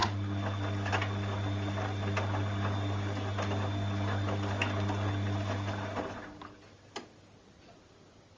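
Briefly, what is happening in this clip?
Bosch VarioPerfect WAQ283S0 washing machine in its wash phase.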